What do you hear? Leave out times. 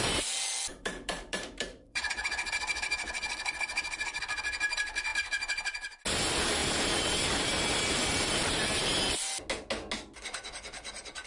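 Angle grinder with a thin cut-off disc cutting into a steel plate held in a vise, in several long stretches of steady, loud grinding that start and stop abruptly.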